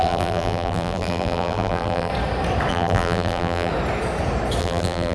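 Basketballs bouncing on a hardwood gym floor, heard as scattered sharp thuds over a steady murmur of voices. Everything echoes in a large hall.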